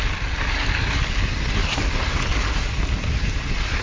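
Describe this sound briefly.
Mountain bike rolling fast down rocky dirt singletrack: tyres on dirt and gravel under a heavy rumble of wind on the microphone, with scattered clicks and knocks as the bike rattles over rocks.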